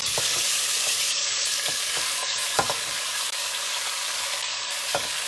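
Goat meat searing in hot ghee in an open pressure cooker: a steady sizzle as more pieces go in, with a few sharp clicks, the loudest about two and a half seconds in.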